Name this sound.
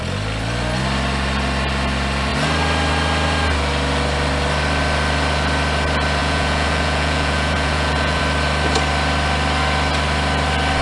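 tractor tiller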